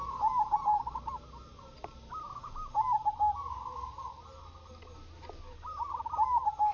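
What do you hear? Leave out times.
Zebra dove (perkutut) singing.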